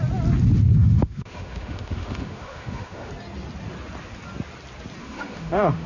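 Heavy rain pouring down onto pavement, a steady hiss. For about the first second a loud low rumble sits on the microphone, then cuts off suddenly.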